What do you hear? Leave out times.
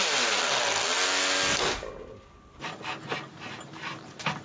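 Metal tools clinking and knocking.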